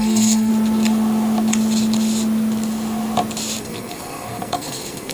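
Folded sheet of printer paper being creased by fingers: short papery rustles and a few sharp clicks as the flaps are pressed flat. A steady low tone is heard for about the first four seconds, then stops.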